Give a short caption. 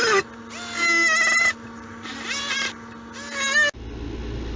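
A portable band saw running and cutting into the steel blade of an oscillating multi-tool, its sound changing as the blade bites.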